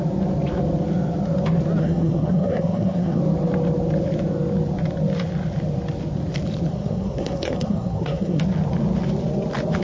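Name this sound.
footsteps on ice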